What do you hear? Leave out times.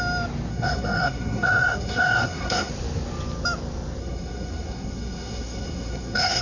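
Squeeze-toy rubber chicken squawking as a horse bites it.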